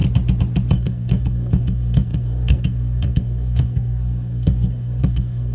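Computer keyboard keys tapped in quick, uneven succession, about three to four clicks a second, stepping through photo frames one by one. A steady low hum runs underneath.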